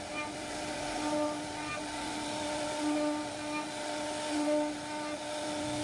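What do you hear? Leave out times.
CNC wood carving router running steadily, its spindle giving a constant whine over the hiss of the bit cutting flutes into wood.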